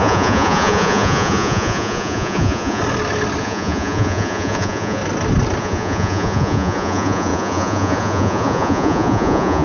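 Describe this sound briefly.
Road traffic passing the crossing.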